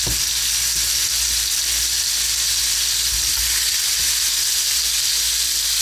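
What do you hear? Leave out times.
Seasoned tuna steaks sizzling as they sear in hot melted butter and olive oil in a frying pan, a steady high hiss.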